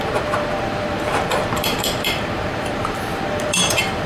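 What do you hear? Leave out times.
Small metal parts clinking and knocking as a mains inverter's finned metal casing and its screws are fitted back together by hand: irregular sharp clicks scattered throughout.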